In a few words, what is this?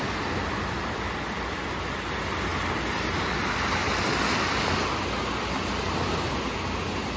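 sea waves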